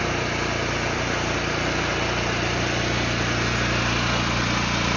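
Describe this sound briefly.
Honda EB6000 portable generator engine running steadily, powering a misting fan.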